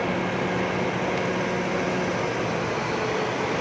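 Volvo B11R double-decker bus's 11-litre straight-six diesel idling steadily, freshly started, with a low even hum.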